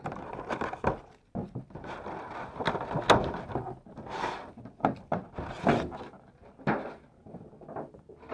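Foil booster pack wrappers rustling and crinkling as they are handled, with light clicks and knocks against a clear plastic collector's box. One sharp click comes about three seconds in.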